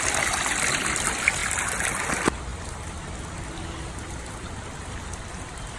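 Snowmelt and rainwater running and trickling out of a drainage trench dug through snow onto pavement, a steady rushing trickle that drops noticeably quieter about two and a half seconds in.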